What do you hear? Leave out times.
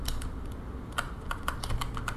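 Typing on a computer keyboard: irregular key clicks in short runs.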